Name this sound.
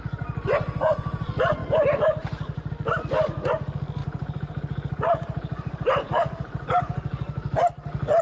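dog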